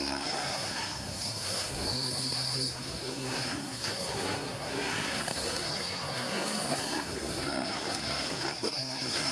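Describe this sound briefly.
Electric RC helicopter (Compass 7HV) flown hard through 3D aerobatics: the rotor blades swish and chop, the sound rising and falling as the pitch is thrown back and forth, over a steady high whine.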